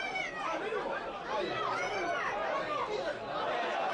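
Several voices shouting and talking over one another at a football match, the loud, excited chatter of spectators or players during an attack.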